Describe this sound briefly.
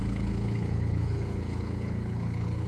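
An engine running steadily with a low drone.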